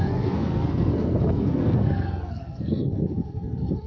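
A car running close by, with a steady engine and road noise that eases off after about two and a half seconds.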